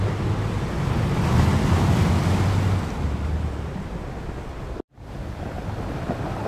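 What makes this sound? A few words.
ocean waves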